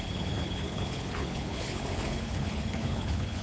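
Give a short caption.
Kawasaki Heavy Industries C151 MRT train, running on permanent-magnet synchronous traction motors, pulling out of an underground station. It makes a steady low rumble as it gathers speed past the platform.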